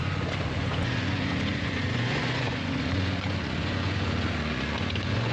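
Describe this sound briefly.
Motorcycle engine running under way over a steady rushing noise.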